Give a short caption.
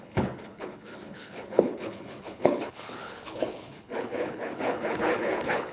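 Glued red oak leg pieces being fitted together: a few sharp wooden knocks.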